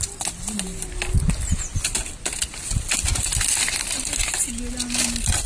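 A run of irregular sharp clicks and snaps, with a few brief voice-like sounds in the background.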